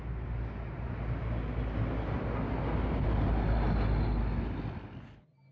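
Heavy vehicle noise: a deep, noisy rumble that swells to its loudest about three and a half seconds in, then fades and cuts off suddenly near the end.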